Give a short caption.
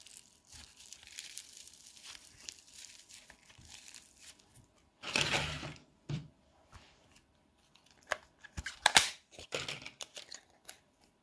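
Yellow foam-bead clay being squeezed and torn apart by hand, a dense crackling and crunching of the tiny foam beads.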